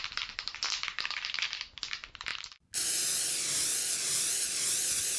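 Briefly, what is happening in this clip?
Aerosol spray-paint can.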